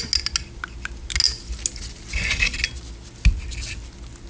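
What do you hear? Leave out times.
A glass graduated cylinder with a plastic base being handled: light clinks and scrapes of glass as it is tilted to take in a small acrylic cylinder, and a few dull knocks as the base is set down on the benchtop.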